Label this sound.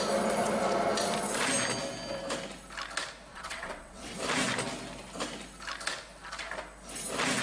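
scraping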